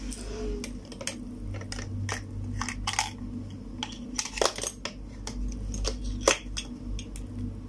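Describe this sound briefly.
Hard plastic toy cookware and play food clicking and knocking together as pieces are picked up and set down, many small irregular clicks over a steady low hum.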